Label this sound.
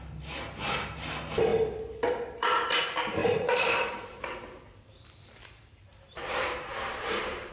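woodworking hand tool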